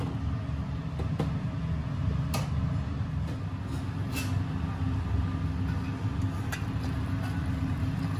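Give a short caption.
Steady low rumble of kitchen equipment, with about half a dozen light clinks of stainless steel bowls and utensils scattered through it.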